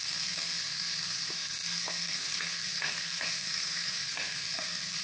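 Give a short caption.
Sliced onions sizzling faintly in a hot pan that has no oil in it yet, while a spoon stirs them. The spoon knocks against the pan about a dozen times at irregular moments.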